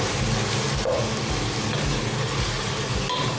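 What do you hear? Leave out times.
Chicken pieces frying in oil in a coated pot, sizzling steadily, while a wooden spatula stirs them, scraping and knocking against the pot about half a dozen times.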